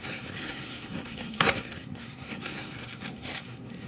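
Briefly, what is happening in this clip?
Plastic bubble wrap crinkling and crackling as it is pulled off a small metal part by hand, with a few sharper snaps.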